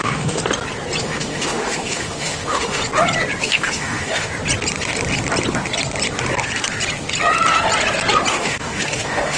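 Young parrot chicks giving faint, short begging calls again and again while being hand-fed from a spoon, with small ticks mixed in.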